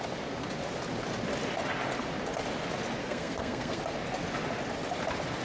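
Steady murmur of a large playing hall with about a dozen sharp, irregular clicks and taps, from chess pieces set down and chess clocks pressed at nearby boards.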